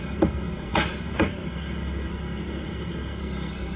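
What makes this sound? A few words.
hammer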